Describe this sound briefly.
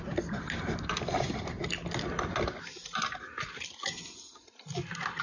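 Irregular light clicks and taps of a plastic wall switch and stiff electrical wires being handled at an open gang box.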